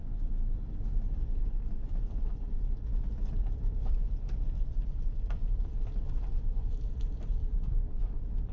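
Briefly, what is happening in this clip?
Motorhome creeping along at low speed, heard from inside the cab: a steady low engine and road rumble with a few faint clicks.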